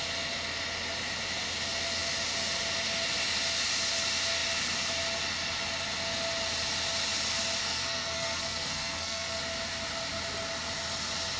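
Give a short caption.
Twin turbofan engines of a taxiing J-AIR Embraer E-Jet running with a steady jet whine and rush.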